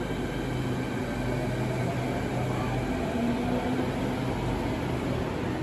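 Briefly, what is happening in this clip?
Beijing Subway Line 5 train running along the platform behind the platform screen doors.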